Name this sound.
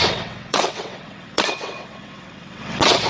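lawn mower, gunshots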